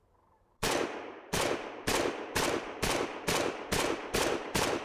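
A Romanian WASR-10 AK rifle in 7.62×39 firing a rapid string of semi-automatic shots, about two a second, starting about a second in. There are about ten sharp shots, each followed by a short echo.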